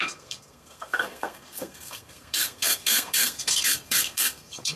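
A single hammer blow on the hot steel on the anvil at the start. About two and a half seconds in comes a quick run of scraping strokes, about four a second, as a wire brush scrubs forge scale off the hot bottle opener.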